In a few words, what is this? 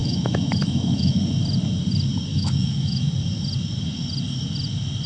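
air cannon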